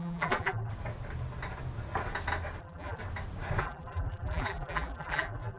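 Small clicks and scrapes of a small green propane cylinder being handled and the plastic cap on its top twisted off, in a quick irregular series, over a low steady hum.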